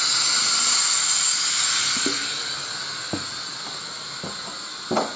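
Footsteps on the wooden floor of the Kiha 1 railcar, heard as four short knocks with the last the loudest, over a steady hiss that eases after about two seconds.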